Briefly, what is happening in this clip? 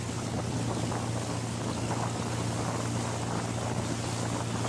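A boat's engine running with a steady low hum, with water rushing along the hull and wind buffeting the microphone.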